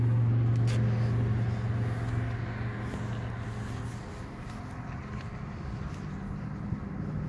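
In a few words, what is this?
vehicle engine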